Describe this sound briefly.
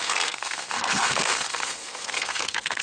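Plastic packaging crinkling and crackling as it is pulled open and handled, with many sharp crackles.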